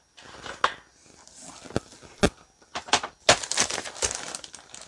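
Comic slabs and packing material being handled: a few soft clicks and one sharp click about two and a half seconds in, then plastic crinkling and rustling as the next slab is lifted from the shipping box.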